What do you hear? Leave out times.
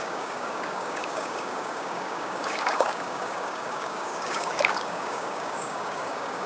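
Small sea waves washing steadily onto a sandy beach.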